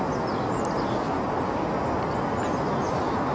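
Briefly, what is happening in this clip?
Steady rushing outdoor noise with short, faint bird chirps scattered over it.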